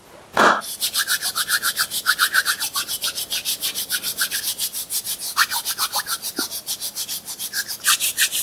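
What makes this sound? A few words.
hands rubbing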